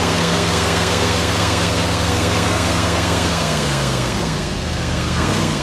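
Safari bus engine running steadily, with a steady rushing noise over it. About four seconds in, the engine note falls as the bus slows, with a brief rise shortly before the end.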